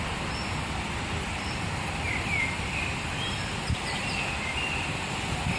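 Garden ambience: a steady low rumble with small birds chirping briefly in the background, and a single soft knock about three and a half seconds in.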